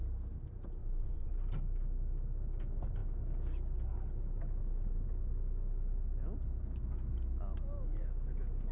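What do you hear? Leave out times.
Fishing boat's engine running with a steady low rumble, with other people talking faintly in the background and occasional small knocks and ticks.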